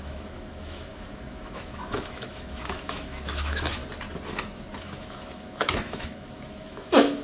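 Cardboard packaging being handled and opened: soft rustling and scraping of card and inner packaging, then a few sharper knocks, the loudest about three-quarters of the way through.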